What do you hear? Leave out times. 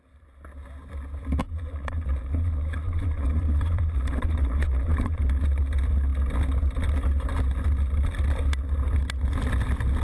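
Heavy wind rumble on the microphone over tyres rolling on a dirt trail, with scattered knocks and rattles from a Trek Remedy full-suspension mountain bike descending at speed.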